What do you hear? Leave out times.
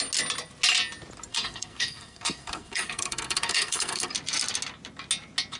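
A chain rattling and clinking as a chained metal farm gate is undone and handled, with sharp metal clanks of the gate among it.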